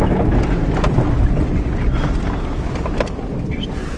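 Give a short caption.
Jeep Grand Cherokee WJ heard from inside the cabin while driving a rough dirt off-road trail: a steady low engine and road rumble, with scattered knocks and clunks from the body and suspension over bumps.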